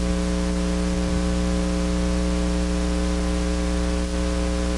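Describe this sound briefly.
Steady electrical hum with a layer of hiss on the air-to-ground radio channel between transmissions, holding unchanged with no voices.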